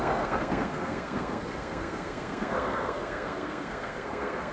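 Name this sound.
engine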